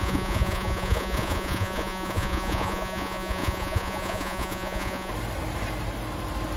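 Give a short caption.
Kubota M6040 tractor's four-cylinder diesel engine running steadily under load while it pulls a disc plow through the field.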